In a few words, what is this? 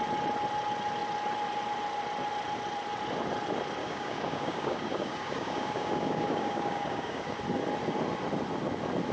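engine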